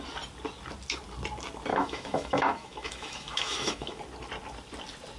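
Close-up eating sounds: a few short, wet mouth smacks and chewing noises at irregular moments, the loudest about two and a half seconds in, over a quiet room.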